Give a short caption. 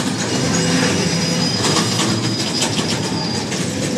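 Wheels of loaded BLC container flat wagons rolling past on the rails.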